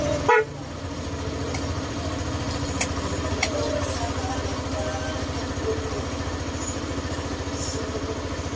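Suzuki Burgman Street 125 scooter's single-cylinder engine idling with a steady low pulse, and its horn giving one short toot just under half a second in. Two faint clicks follow a few seconds later.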